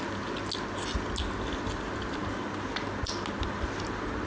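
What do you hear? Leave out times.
Close-up chewing of soft udon noodles, mouth closed, with scattered wet mouth clicks over a steady low hum.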